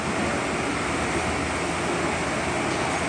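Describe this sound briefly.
Hong Kong MTR M-train passenger car running at speed, heard from inside the car: a steady rumble of wheels on rails with rushing air noise.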